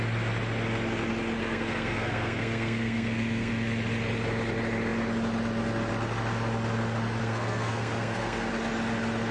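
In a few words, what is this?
thresher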